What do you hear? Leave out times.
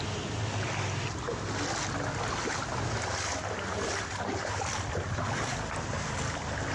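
Irregular splashing of shallow, muddy floodwater as someone wades along a flooded street, with wind buffeting the microphone and a low steady hum underneath.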